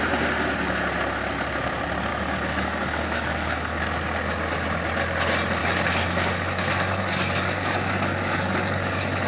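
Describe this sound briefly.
Swaraj 744 XT tractor's three-cylinder diesel engine running steadily under load as it pulls a rotavator through the soil.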